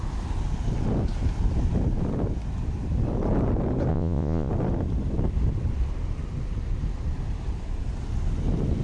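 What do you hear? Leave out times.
Sea surf washing over a rocky shore, mixed with heavy wind noise on the microphone, swelling and easing.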